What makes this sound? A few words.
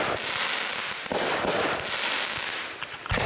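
fireworks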